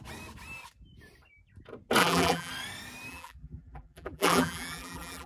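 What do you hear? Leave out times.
Cordless drill-driver backing screws out of a temporary wooden support brace on a stud wall. It runs in bursts of rising motor whine.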